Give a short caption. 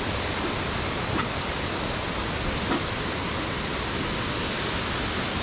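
Steady rushing of a waterfall and its rocky mountain stream, an even wash of water noise.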